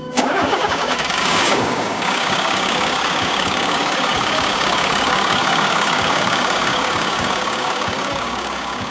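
Diesel engine of a 2002 International 4300 box truck starting up less than half a second in, then running steadily.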